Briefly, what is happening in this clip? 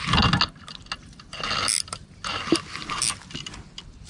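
Spinning fishing reel cranked in several short spells, with mechanical whirring and clicking from its gears.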